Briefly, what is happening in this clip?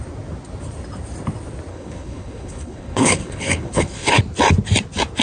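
Wooden spoon scraping and stirring ground spices in a bowl.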